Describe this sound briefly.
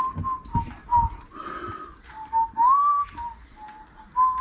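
A person whistling a wandering tune, a string of short held notes with small slides between them, with a few light knocks and taps of handling in between.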